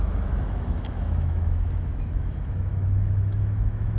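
A car's engine running on the street, a steady low hum that grows a little louder after about a second, over outdoor background noise.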